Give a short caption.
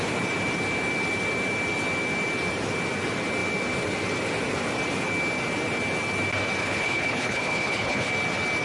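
Sawmill line machinery running: a steady loud mechanical din of motors, circular saws and chain conveyors.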